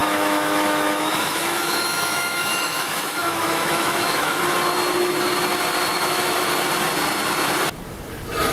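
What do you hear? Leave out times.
Table saw running: a steady motor whine over a hiss.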